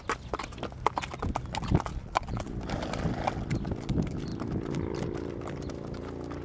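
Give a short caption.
Several horses walking on a paved lane, their shod hooves clip-clopping in an uneven overlapping patter that thins out as they move away.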